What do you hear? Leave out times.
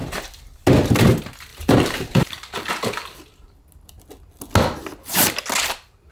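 Claw hammer striking and breaking out old plasterboard beside a window frame.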